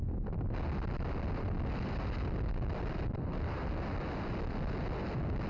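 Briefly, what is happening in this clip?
Strong wind buffeting the camera's microphone: a loud, steady rumble that overloads the recording.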